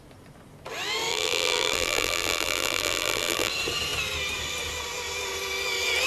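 Electric motor and gearing of a 1/32-scale radio-controlled bus whining as it pulls away about half a second in, rising quickly in pitch and then running at a steady high whine, with a short dip and rise in pitch near the end.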